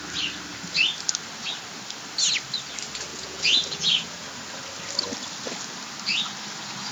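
House sparrows chirping faintly: about ten short cheeps scattered unevenly, each a quick downward sweep in pitch.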